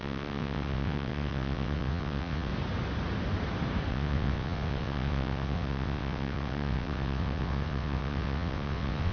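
Water from the brim-full Midmar Dam pouring over its concrete spillway wall and crashing down the face: a steady rushing roar with a strong low rumble, unchanging throughout.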